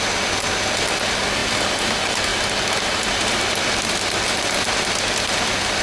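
Thin plastic shopping bags crinkling and crackling with many small irregular snaps as the inflated bag sculpture slowly deflates, over a faint steady low hum.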